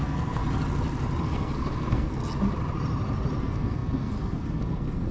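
Boat's outboard motor running steadily, a constant low rumble.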